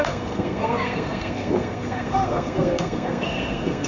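A pitched baseball popping into the catcher's mitt about a quarter second in, one sharp pop, with voices in the background. Another sharp click comes about three seconds in.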